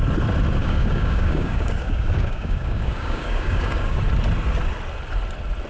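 Wind buffeting the microphone over the Honda ADV150 scooter's single-cylinder engine as it rides over a dirt track. The rumble eases about five and a half seconds in.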